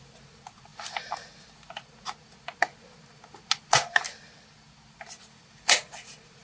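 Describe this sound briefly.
Plastic body of a Fuji DL 95 compact 35mm film camera being handled.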